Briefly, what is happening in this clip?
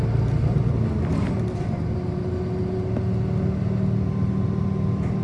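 City bus driving, heard from inside the passenger cabin.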